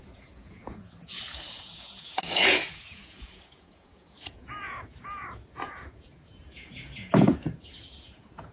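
A bird calling several times in quick, short harsh calls about four and a half to five and a half seconds in. There is a sharp knock, the loudest sound, about halfway between that and the end, and a brief hissing rustle earlier on.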